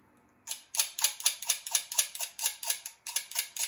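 Rapid, evenly spaced clicking, about five clicks a second, starting under a second in, with a brief break about three seconds in.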